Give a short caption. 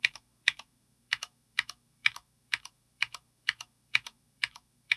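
Typing on a 60% mechanical keyboard with Cherry MX Black Clear-Top linear switches, GMK ABS double-shot Cherry-profile keycaps, an FR4 plate and an aluminium case: a dense, fast run of key clacks.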